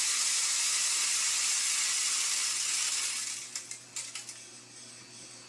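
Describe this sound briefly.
Roasted coffee beans poured through a chaff-blowing separator and cascading into a wire sieve in a metal bowl.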